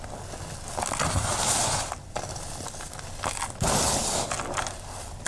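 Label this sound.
gym chalk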